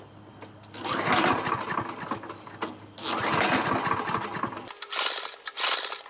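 Toro Recycler walk-behind mower engine being pull-started several times with its recoil starter rope, cranking without catching: the hot engine will not restart.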